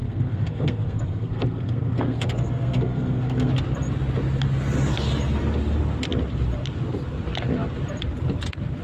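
Car driving in heavy rain, heard from inside: a steady low engine and road rumble with irregular ticks of raindrops striking the windshield and body.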